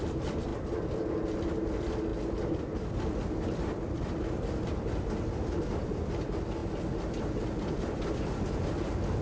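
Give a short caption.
Nanbu Jūkan Railway rail bus heard from inside the cab while running: a steady engine drone mixed with wheels rumbling on the rails, with occasional faint clicks.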